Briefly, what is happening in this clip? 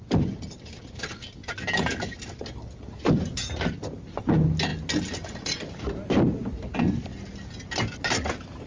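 Hollow fired-clay blocks knocking and clinking against each other as they are picked up and stacked by hand.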